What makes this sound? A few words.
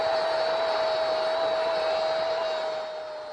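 crowd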